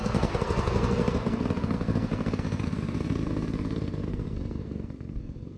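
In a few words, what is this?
motorcycle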